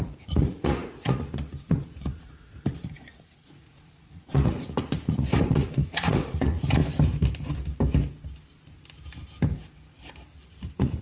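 Hands handling a snowmobile recoil starter with its new rope: irregular clicks, taps and light knocks of plastic and metal parts, with a quieter pause about three to four and a half seconds in.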